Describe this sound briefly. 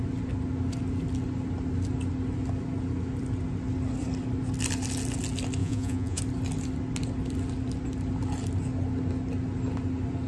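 A person chewing a crisp hard taco shell with the mouth close to the microphone.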